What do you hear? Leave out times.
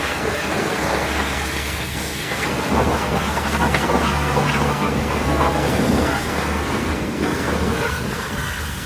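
Pressure washer's high-pressure water jet spraying over a truck's diesel engine and front suspension: a steady hiss of spray on metal that swells and fades as the lance moves.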